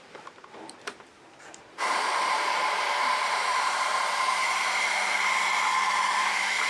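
Electric heat gun switched on about two seconds in, blowing hot air steadily with a whine, shrinking a heat-shrink butt connector onto a wire splice. A few faint clicks of wire handling come before it.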